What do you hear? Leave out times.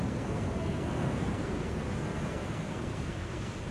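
Ocean surf washing up the beach, a steady rush of water, with wind on the microphone.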